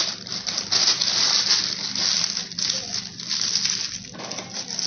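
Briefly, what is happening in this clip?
Plastic bag of icing sugar crinkling and rustling as it is handled and tipped into a metal sieve, with many small crackles, over a low steady hum.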